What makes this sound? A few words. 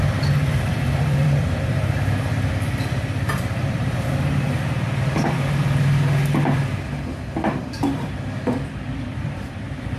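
pouring and stirring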